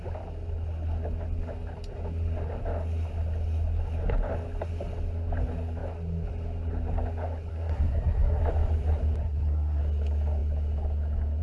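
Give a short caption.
Outboard motor running steadily under way, a deep continuous hum with the rush and splash of the boat's wake over it.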